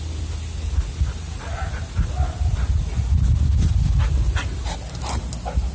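Border Collie at play close by: a few short whining sounds about one and a half seconds in, then a quick run of scuffs and clicks as she jumps about near the end.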